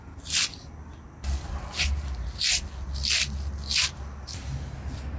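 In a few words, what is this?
scraping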